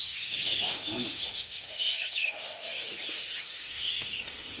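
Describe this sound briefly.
Budgerigars chattering and chirping continuously, a dense, high, rapid warble from several birds.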